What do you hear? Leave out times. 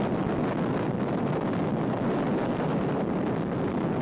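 Strong wind blowing across the microphone: a loud, steady rush of noise with no let-up.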